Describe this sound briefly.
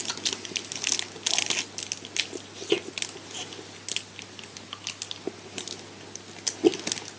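A boy biting off and chewing a tough taffy chew close to the microphone, with the candy's wrapper crinkling in his hands.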